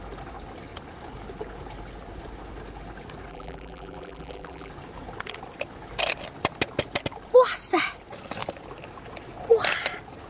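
Wet squelching and clicking as fingers work through the soft flesh of an opened freshwater mussel, searching for pearls. It is quiet for the first half, then comes a run of sharp wet clicks, with louder squelches about seven and a half and nine and a half seconds in.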